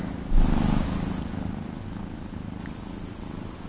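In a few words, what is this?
cat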